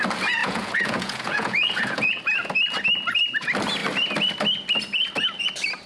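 Geese and ducks calling from a cage: many rapid, high, overlapping peeping calls, a few each second, with scattered knocks.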